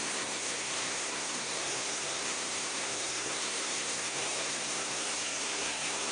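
Strong floodwater current rushing, a loud, steady, unbroken sound of running water.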